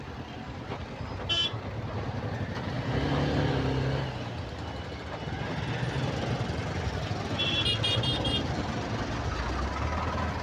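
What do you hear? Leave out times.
Heavy, slow-moving road traffic of trucks and cars with engines running, and horns sounding now and then.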